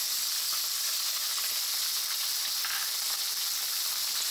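Canned tuna flakes frying in hot cooking oil in a nonstick wok: a steady sizzle as the tuna is lightly toasted.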